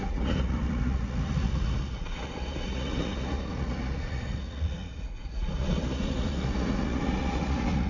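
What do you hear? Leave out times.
Fingers rubbing and scratching over the surface of a large glowing white sphere close to the microphone: a continuous rumbling, scratchy texture with a few brief dips.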